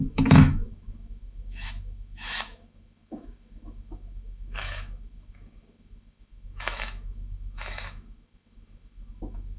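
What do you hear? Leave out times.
Vaping on a rebuildable dripping atomizer: several short breathy hisses, some in pairs, as vapor is drawn and exhaled.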